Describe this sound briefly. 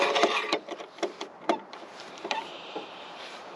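Steel reinforcing bars being bent into stirrups on a homemade hand bending jig: scattered sharp knocks and clinks of rod against the jig.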